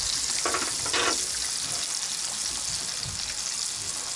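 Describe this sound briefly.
Pieces of fish frying in oil in a pan, a steady sizzling hiss.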